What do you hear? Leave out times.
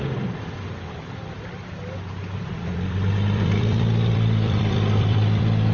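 Kubota DC-105 combine harvester's diesel engine and a truck's engine running together.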